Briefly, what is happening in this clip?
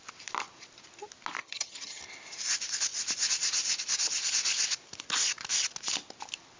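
A folded piece of card scrubbed over card stock to blend ink.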